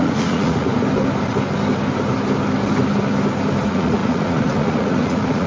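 A steady machine hum with a low, unchanging drone.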